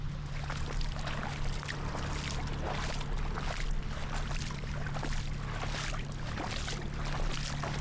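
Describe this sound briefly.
Two people in gumboots wading through shallow floodwater, their steps splashing and sloshing in a steady rhythm.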